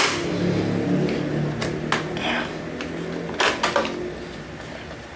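Sharp plastic clicks and snaps from the main-brush cover of a Xiaomi Mi Robot Vacuum being unclipped and lifted off by hand: one click just after the start, then pairs of clicks about one and a half and three and a half seconds in.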